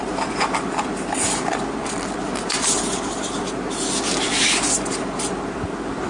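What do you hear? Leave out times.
Hollow plastic toy-egg halves being picked up and handled on a wooden desk: a few light clicks and knocks.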